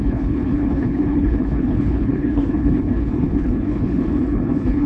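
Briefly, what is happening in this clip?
Inside a SEPTA Market-Frankford Line ADtranz M4 subway car running steadily at speed: an even rumble of the train with a constant low hum under it.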